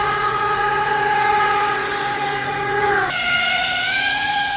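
Radio-controlled airboat's motor and air propeller running at speed: a steady high-pitched whine. About three seconds in it switches abruptly to a slightly different whine that rises a little in pitch.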